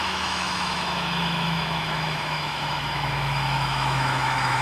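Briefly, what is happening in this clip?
Vintage piston-engined propeller aircraft flying past.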